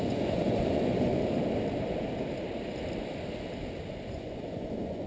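Steady low rushing noise of breaking surf and wind, swelling slightly in the first second or so, with no distinct events.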